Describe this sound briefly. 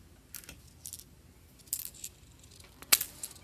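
Light, sharp plastic clicks and taps from paint markers being handled and tapped over a plastic tray of slime.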